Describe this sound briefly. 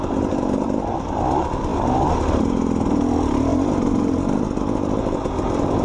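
Dirt bike engine ridden slowly along a rough woodland trail.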